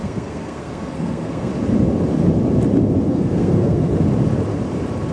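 Wind buffeting the microphone, with a low rumble that swells about two seconds in and eases off near the end.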